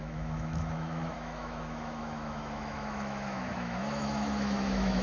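A car drives up the hairpin road toward the microphone, its engine note changing pitch as it climbs and growing steadily louder toward the end.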